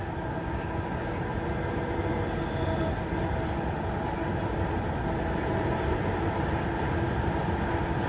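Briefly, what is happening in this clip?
Interior of a Siemens VAL 208 rubber-tyred automatic metro car running between stations: a steady rumble from the tyres and running gear, with a faint motor whine.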